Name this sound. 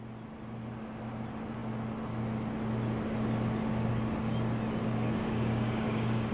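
background hum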